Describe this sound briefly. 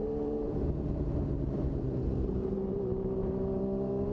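Kawasaki ZX-6R inline-four engine running under way. Its pitch sags and recovers.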